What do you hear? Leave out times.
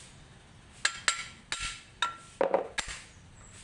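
Sharp metal clinks and knocks as machined steel bearing housing halves and a cylindrical tool are handled and set down on a board: two quick clicks.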